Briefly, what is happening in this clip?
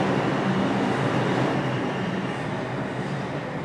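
A New York City subway train on the IRT 7th Avenue Line pulls out of the station and picks up speed along the platform, its wheels and motors running loud.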